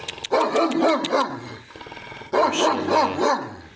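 Large alabai (Central Asian Shepherd) guard dog barking from its kennel run, in two bouts of several deep barks about two seconds apart.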